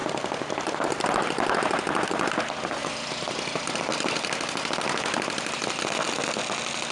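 Paintball markers firing rapid strings of shots. Several guns pop at once in a fast, continuous rattle that swells and eases.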